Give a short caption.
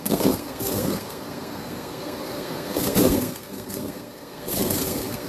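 Vacuum cleaner running over a rug.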